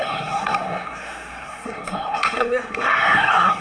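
Voices talking in the background, with two sharp knocks about a second and a half apart and a louder, rising voice near the end.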